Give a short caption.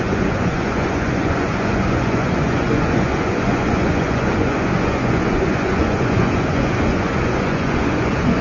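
Ruskeala waterfalls on the Tokhmajoki River: water rushing and splashing over rock rapids in a steady, dense noise. The tone of the noise shifts slightly at a few cuts between shots.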